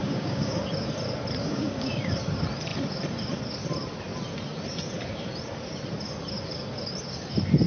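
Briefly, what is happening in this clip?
Insects chirping in a steady, high-pitched pulsing rhythm, with a few faint short falling calls.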